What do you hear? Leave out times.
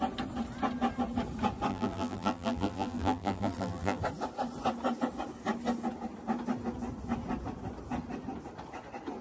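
Narrow-gauge steam locomotive 'Dolbadarn', a Hunslet 0-4-0 saddle tank, running in with its coaches. Steam hisses and the wheels click over the rail joints, growing louder as it draws near and passes.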